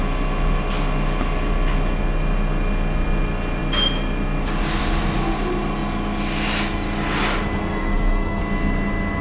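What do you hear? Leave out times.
Steady electrical hum of a Stadtbahn light-rail car's onboard equipment.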